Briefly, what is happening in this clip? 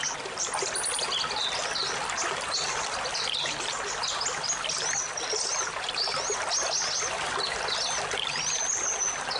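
Many short, high chirps and twitters of juvenile brown-throated sunbirds (kolibri ninja, 'konin'), calling continuously over a steady trickle of water.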